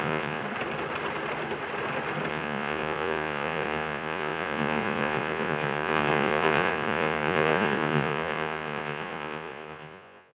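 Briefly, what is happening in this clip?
Steam train running, its steady rumble and clatter heard from inside a passenger carriage.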